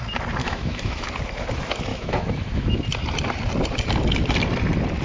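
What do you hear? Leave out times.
Wind rushing over the camera microphone while a mountain bike rolls down a dirt singletrack, with frequent clicks and rattles from the bike over the bumps.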